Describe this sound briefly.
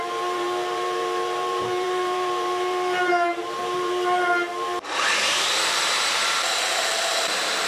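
A table saw runs with a steady motor whine while a board is pushed through.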